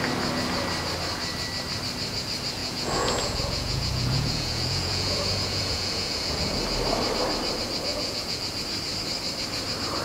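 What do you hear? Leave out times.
Insects shrilling steadily in a high, continuous buzz.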